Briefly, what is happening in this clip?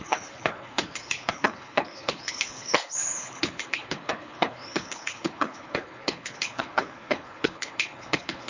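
Body percussion.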